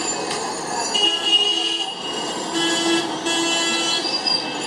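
Street traffic with several vehicle horns honking at different pitches, short toots and longer blasts overlapping, over a steady hum of traffic.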